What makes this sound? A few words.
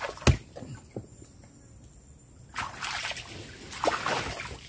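water splashing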